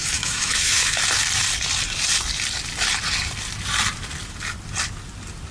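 Bubble wrap crinkling and rustling as it is pulled off a small plastic tarantula vial by hand, with a few sharper crackles.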